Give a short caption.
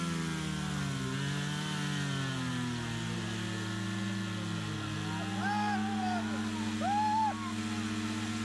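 Portable fire pump's engine running hard at high speed, drawing water from a portable tank.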